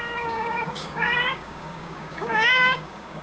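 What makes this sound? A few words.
cat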